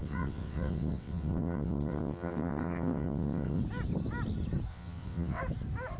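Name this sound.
animal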